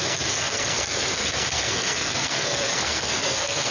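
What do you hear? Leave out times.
Steady rain falling on puddles and wet gravel, with a small stream of runoff water splashing continuously into a puddle.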